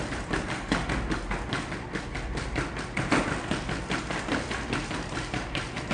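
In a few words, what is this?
robot footsteps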